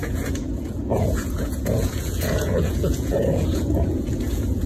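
Dog making a string of short, low growls and grunts while it tugs at a large fallen branch, the wood dragging through the dry leaves.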